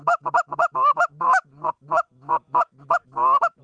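Canada goose call blown in a fast run of short clucks and honks, about three or four a second, each note breaking from a low tone up to a high one. This is the close-in calling used to bring geese in as they get nearer.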